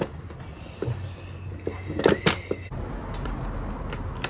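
Small metallic clicks and taps of a valve spring compressor and fingers working on a Honda C70 cylinder head while fitting the valve collets, with a loud cluster of clicks about halfway and a few more near the end.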